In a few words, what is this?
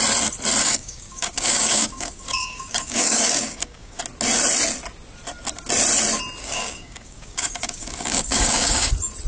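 file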